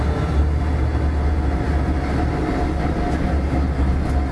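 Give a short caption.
A car engine running at road speed, with tyre and road noise, heard from inside the cabin. The engine's steady drone drops and rises in pitch a few times as the speed changes.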